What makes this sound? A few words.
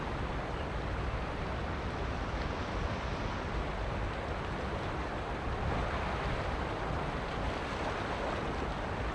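wind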